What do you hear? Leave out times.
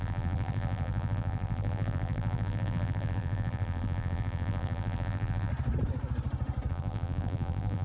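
Motorcycle engine running steadily under way, a continuous low, fast-pulsing note heard from the rider's seat.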